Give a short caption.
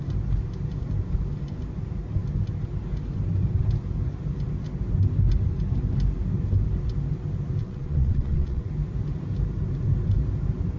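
Low, steady rumble of a car being driven along a road: engine and tyre noise, rising and falling a little.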